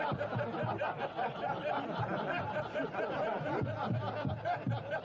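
A group of people laughing and chuckling together at the punchline of a joke, many voices overlapping.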